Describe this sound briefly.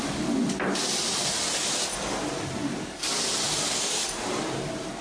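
Hot-water carpet extraction wand drawn across carpet in repeated strokes.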